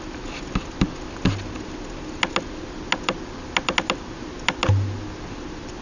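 Clicking on a computer's mouse and keys: a dozen or so sharp clicks, a few scattered at first, then a quick run of them in pairs and groups through the middle, while the on-screen magnifier is worked.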